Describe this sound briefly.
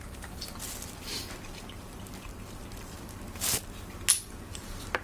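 Seafood eaten by hand: crab shells cracked and picked apart.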